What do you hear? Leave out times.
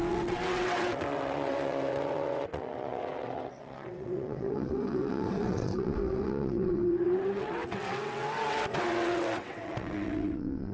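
Turbocharged RB32 inline-six of an R32 Skyline GT-R with a sequential gearbox, accelerating hard. Its pitch climbs through each gear and drops back at each quick shift, over several full-throttle runs.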